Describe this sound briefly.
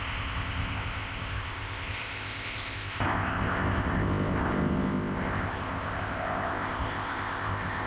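Diesel truck engines running. First a semi tractor with a container chassis idles steadily.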